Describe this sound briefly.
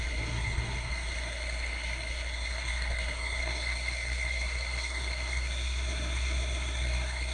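Nine Eagles Kestrel 500 electric RC helicopter in flight, heard from a camera mounted on it: a steady high motor whine over a low rotor drone. The whine dips and rises slightly a few times.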